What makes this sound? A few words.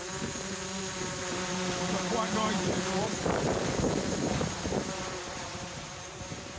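drone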